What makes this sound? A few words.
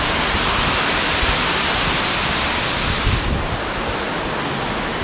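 waterfall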